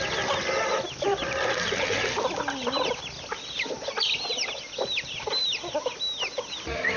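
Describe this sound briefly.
A flock of free-range chickens clucking while they forage, with many short, high, falling chirps among the clucks.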